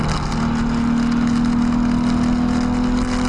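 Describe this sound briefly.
BMW E36 328i's 2.8-litre straight-six heard from inside the cabin, accelerating hard.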